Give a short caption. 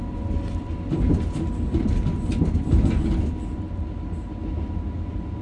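Passenger train heard from the driver's cab, running with a steady low rumble and a thin steady whine.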